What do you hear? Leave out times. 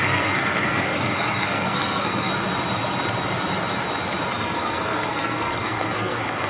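Model freight train running past on the layout track: a steady rolling rumble of wheels on rail with a thin, high steady whine.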